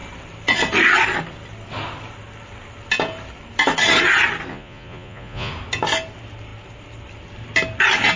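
Slotted steel spoon stirring and scraping minced meat with chopped tomatoes and green chillies around a steel pot, in separate strokes every second or two, over a steady sizzle of frying.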